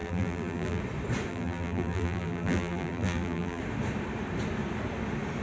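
A train's steady wheel-and-rail rumble heard from aboard as it runs slowly into a station, with irregular clacks of the wheels over rail joints, the loudest about one and three seconds in.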